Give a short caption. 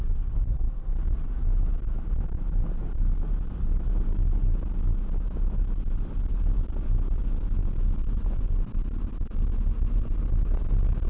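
Porsche 997 Turbo at track speed, heard through a camera inside the cabin: a loud, steady, distorted low rumble of the twin-turbo flat-six and road noise that overloads the microphone.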